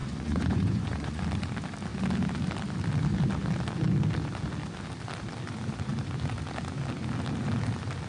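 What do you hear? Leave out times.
Steady heavy rain falling on hard surfaces.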